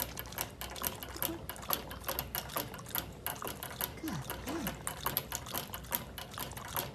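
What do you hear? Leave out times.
A dog lapping at the metal ball-valve spout of a gravity-fed water bottle.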